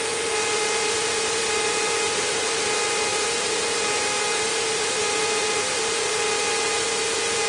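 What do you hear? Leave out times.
Steady hiss and hum with a few faint, steady whine tones: the cockpit intercom audio feed of a Cessna light aircraft in flight, its engine only faintly heard through the headset microphones.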